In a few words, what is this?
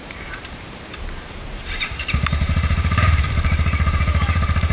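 ATV engine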